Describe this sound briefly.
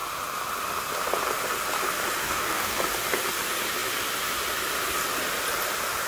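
Canada Dry ginger ale poured from a can over ice into a stainless-steel cup.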